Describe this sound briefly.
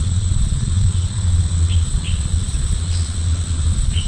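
Steady high-pitched drone of insects.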